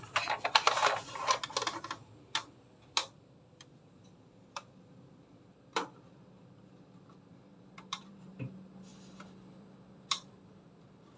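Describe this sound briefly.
Hands handling a plastic toy bus model.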